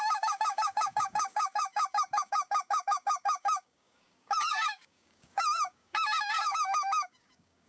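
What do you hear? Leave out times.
Specklebelly (greater white-fronted) goose call blown hard and close, a high yelping yodel of rapid wavering notes.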